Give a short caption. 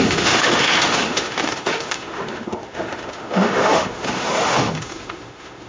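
Crackling and rustling as an old truck-cab headliner panel is pulled down and handled, with dried mouse-nest debris scraping and falling.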